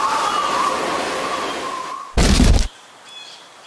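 A single heavy thump about two and a half seconds in: a plush hand puppet dropping onto a wooden stage ledge. Faint high bird chirps follow near the end.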